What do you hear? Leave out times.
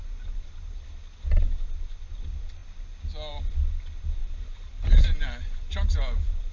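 Wind buffeting the boat-mounted camera's microphone: a low rumble that rises and falls in gusts.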